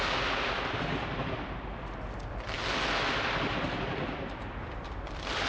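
Fireworks display bursting in a continuous barrage of booms and crackling. It swells in three waves, near the start, about two and a half seconds in, and just before the end.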